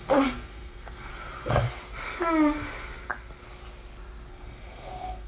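Tongue and mouth clicks from a sleeping person, mixed with a few short sleep noises, one a brief falling voice sound about two and a half seconds in.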